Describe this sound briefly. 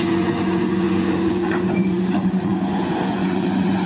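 Hitachi hydraulic excavator's diesel engine running steadily under load as it digs and loads soil into a dump truck, with a steady drone and a few faint knocks of dirt and rock.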